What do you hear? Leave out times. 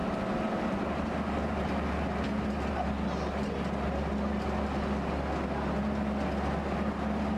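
Military Jeep driving steadily along a road: the engine and drivetrain drone without a break, with several steady tones over a low rumble, and road noise.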